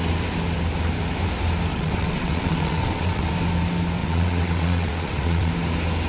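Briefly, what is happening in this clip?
Twin outboard motors running steadily under way, a constant low engine drone, over the rush of the churning wake and the wind.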